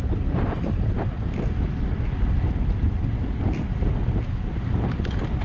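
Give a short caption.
Wind buffeting the microphone of a camera mounted on a moving road bike: a steady, heavy low rumble, with a few short faint clicks scattered through it.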